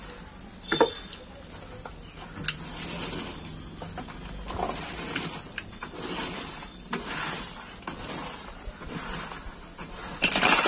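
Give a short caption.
Lumps of charcoal clinking and scraping as they are handled and packed into a kiln's firebox opening, in irregular clatters.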